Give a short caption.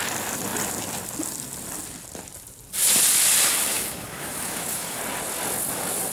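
Electric Flowers ground-bloom spinners (small category 1 fireworks) spinning with a steady loud hiss and no bangs.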